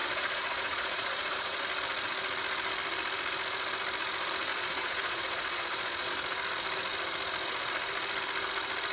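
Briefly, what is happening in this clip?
Paillard Bolex H16 16mm cine camera running on its fully wound clockwork spring motor: a steady mechanical whirr of the drive and film mechanism.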